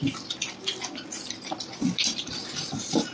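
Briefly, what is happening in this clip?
Close-miked wet chewing and lip smacks of people eating veg fried rice and Manchurian gravy by hand, with many small clicks and squishes of fingers in the rice.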